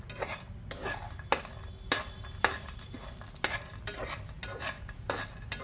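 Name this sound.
spatula stirring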